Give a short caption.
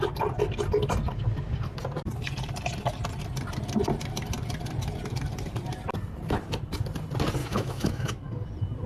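Wire whisk beating egg mixture in a glass bowl.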